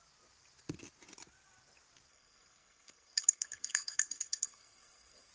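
A single knock of crockery about a second in, then a quick run of about a dozen bright metal-on-ceramic clinks: a spoon clinking against a mug of coffee.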